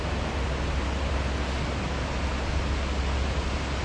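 Shallow river water rushing over stones: a steady, even wash of water noise.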